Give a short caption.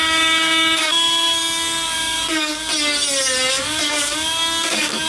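Small Dremel-type rotary tool running with a steady high whine, its pitch dipping each time the cutting disc bites into a model railway flex-track rail.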